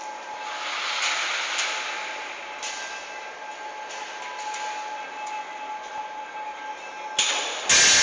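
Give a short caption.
Festoon cable trolleys rolling along a steel track, a steady rolling rumble with a faint steady whine.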